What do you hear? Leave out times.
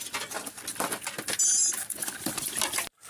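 Hands cleaning small fresh-caught fish in a plastic basin of water: irregular clicks, knocks and small wet splashes as the fish are rubbed and rinsed.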